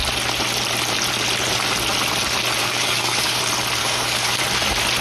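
Cornmeal-breaded catfish pieces deep-frying in hot oil in an enamelled pot: a steady, dense sizzle and bubbling.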